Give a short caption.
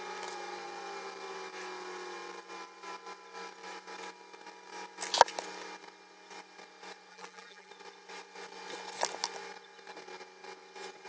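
Plastic stencils and a pen handled over a paper journal on a desk: light rustles and taps.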